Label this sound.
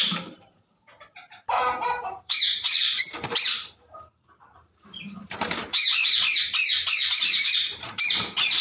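parrot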